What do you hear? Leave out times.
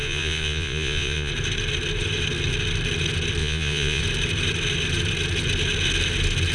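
Car driving steadily at road speed: a steady low engine and tyre drone with road hiss, picked up by a camera mounted low on the outside of the vehicle's body.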